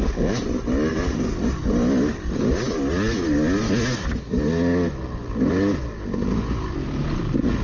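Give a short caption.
Yamaha YZ250 two-stroke dirt bike engine under way on a rough trail, revving up and down over and over as the throttle is opened and closed.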